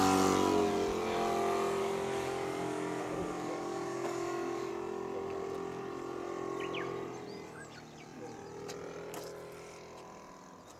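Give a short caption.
Saito FG-40 four-stroke gasoline engine of a large radio-controlled model plane flying past.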